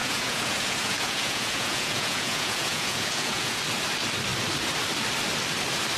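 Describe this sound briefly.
Heavy downpour of rain mixed with hail, with water streaming off a tile roof edge: a loud, steady hiss that holds even throughout.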